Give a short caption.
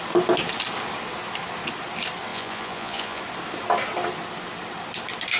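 Sharp metal clicks and clacks of a modular plug crimping tool being handled and squeezed, crimping an RJ45 plug onto a Cat 5 cable. Scattered single clicks come first.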